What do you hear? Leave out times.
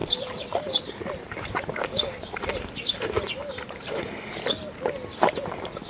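Basset hound chewing watermelon, with irregular wet crunches and clicks of its jaws on the rind.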